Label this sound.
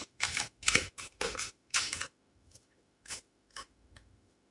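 drive bracket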